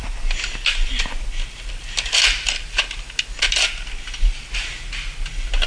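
Footsteps and the rustle of a body-worn camera being carried at a quick walk, with scattered light clicks and rattles, the loudest about half a second in and about two seconds in.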